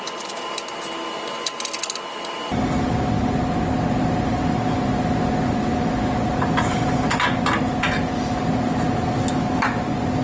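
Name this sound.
heater fan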